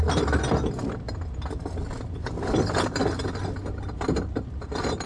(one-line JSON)
{"title": "Northwest Berkeley, Berkeley, CA, USA - recycling center 3.", "date": "2012-07-19 13:15:00", "description": "surprisingly clean and quiet recycling center ..... beer bottles return worth $14.17", "latitude": "37.88", "longitude": "-122.31", "altitude": "3", "timezone": "America/Los_Angeles"}